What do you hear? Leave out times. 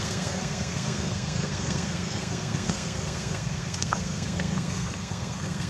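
Steady low rumble and hiss of outdoor background noise, with a few short clicks.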